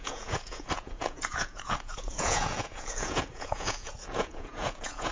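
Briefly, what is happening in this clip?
Eating sounds of a person biting and sucking at a large fish-shaped jelly: a dense, continuous run of wet clicks and crackles.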